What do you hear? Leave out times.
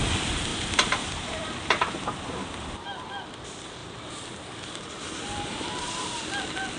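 Geese honking in short repeated calls.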